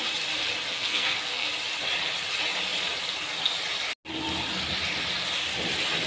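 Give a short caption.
Chicken pieces sizzling in hot oil and masala in a metal karahi while a spatula stirs them, with a few light taps of the spatula on the pan.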